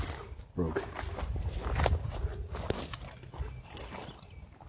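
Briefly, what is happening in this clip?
Footsteps through tall grass and brush, with stems and twigs rustling and swishing at irregular intervals.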